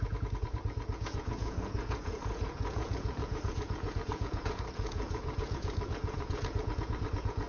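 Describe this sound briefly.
Motorcycle engine running steadily while the bike is ridden.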